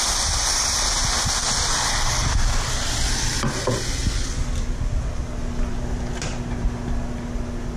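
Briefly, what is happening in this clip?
Saucepan of bubble gum in a little water boiling hard.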